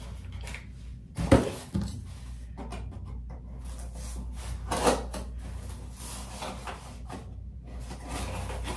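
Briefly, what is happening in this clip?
Cardboard product boxes and packaging being handled and set down: light rustling with scattered knocks.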